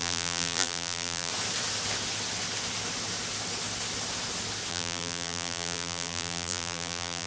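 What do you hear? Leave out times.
Chopped nappa cabbage sizzling in hot oil in a frying pan, just tipped in onto browned garlic: a steady hiss that slowly fades, with a few light clicks.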